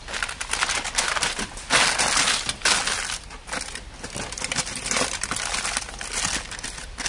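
Aluminium foil crinkling in irregular bursts as it is folded and creased by hand into a packet.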